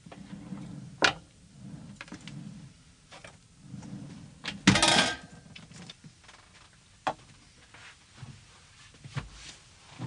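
Clinks, knocks and clatters of cookware and kitchen utensils being handled, with a sharp knock about a second in and a louder half-second rattling clatter a little past halfway.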